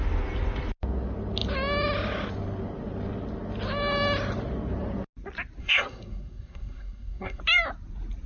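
Kittens meowing: a ginger kitten gives two short mews, then another kitten gives two higher, sharper mews that sweep up and down, the first of these the loudest.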